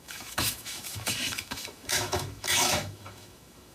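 Paper and cardstock being handled and pressed into place on a scrapbook page: rustling and light clicks, with two sharper snaps a little past the middle.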